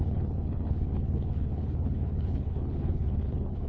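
Harley-Davidson Street Glide's V-twin engine running steadily while the motorcycle cruises along the road, a constant low drone.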